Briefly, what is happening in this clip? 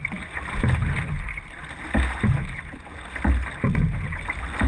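C1 sprint canoe underway, heard from a camera on the boat: water rushing along the hull.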